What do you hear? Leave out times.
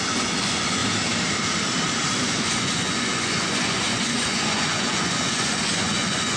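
Loaded intermodal freight wagons carrying containers and swap bodies rolling past in a steady rumble, with wheels clicking rapidly over the rails. A thin, steady wheel squeal sits above the rumble.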